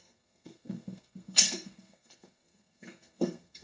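Knocks and clinks of a flanged nut and bolt being worked by hand against the steel mower deck and spindle housing, with one sharp metallic clink about one and a half seconds in and two more knocks near the end.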